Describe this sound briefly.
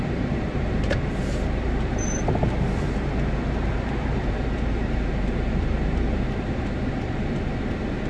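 Steady low engine and road noise heard from inside a car's cabin as it drives slowly through a turn at an intersection.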